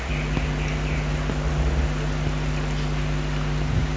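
A steady mechanical hum with a low drone, starting just after the beginning and holding an even pitch throughout.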